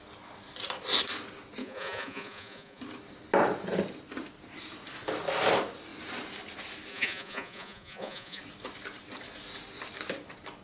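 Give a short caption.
Metal knife and fork clinking and scraping on a wooden cutting board, with a few sharp clinks spread through, between quieter eating sounds.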